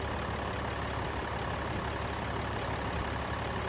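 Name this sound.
diesel engine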